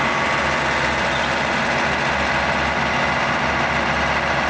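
Diesel engine of a standing passenger train idling steadily, a deep even hum.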